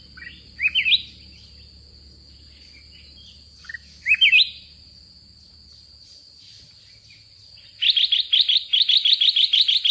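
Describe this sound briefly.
Black-crested bulbuls calling.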